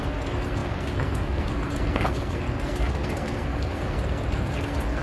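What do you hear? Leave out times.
Steady rain falling, with single drops ticking sharply now and then.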